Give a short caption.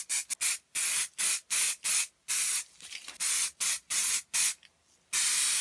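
Aerosol spray paint can hissing as it sprays paint coats onto cast metal pump parts.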